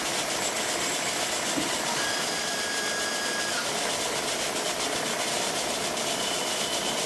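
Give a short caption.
A machine drill running steadily, its bit cutting into the steel head of a frozen rifle action screw to drill the head off.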